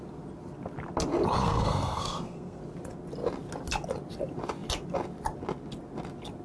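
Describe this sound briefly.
A quiet sip from a shot of liquor.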